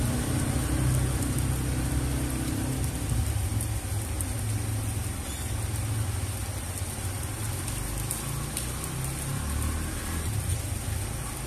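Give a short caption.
Heavy rain falling on wet concrete, a steady hiss under a loud, uneven low rumble.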